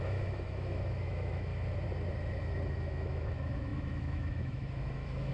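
Suzuki SV650S's 645 cc 90-degree V-twin running through an Ixil aftermarket exhaust, a steady low engine note whose pitch climbs a little near the end as it revs up.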